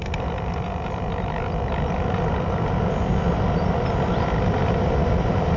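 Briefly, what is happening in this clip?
Steady rush of wind over the onboard camera microphone of a Hobbyking Cloud Surfer RC glider flying with its electric motor cut.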